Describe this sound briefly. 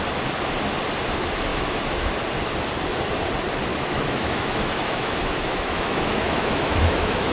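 A steady, even rushing noise with no rhythm.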